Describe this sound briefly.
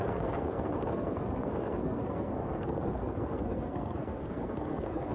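Steady rumble from a moving car: road and wind noise.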